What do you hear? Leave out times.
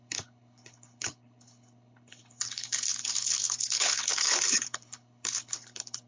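Foil wrapper of an Upper Deck Artifacts hockey card pack being torn open and crinkled.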